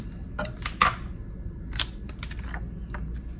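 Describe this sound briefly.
Weeding hook picking and scraping at iron-on vinyl on a light pad: irregular small clicks and crinkles of the vinyl and its plastic carrier sheet.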